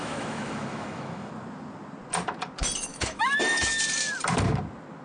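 A door being handled: a few clicks of the latch, a squeaking hinge with a steady high tone as it swings, then one loud thump about four and a half seconds in.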